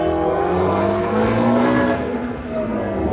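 Sports car engine revving, its pitch climbing to a peak about one and a half seconds in and then falling away.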